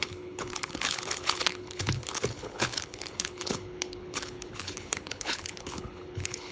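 Sealed foil-wrapped Donruss football card packs crinkling and clicking against each other as they are shuffled and restacked on a tabletop, in a dense, irregular crackle.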